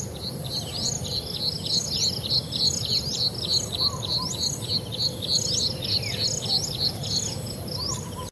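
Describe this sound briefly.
Outdoor tree-canopy ambience.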